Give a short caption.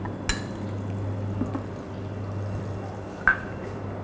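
A non-stick frying pan and kitchen utensils clinking and knocking as sugar and butter go into the pan.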